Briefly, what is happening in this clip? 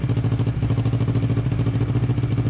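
Kawasaki 650's parallel-twin engine running steadily at idle through a newly fitted aftermarket silencer that is only temporarily mounted on the stock header pipe.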